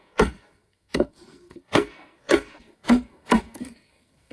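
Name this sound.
bamboo chopping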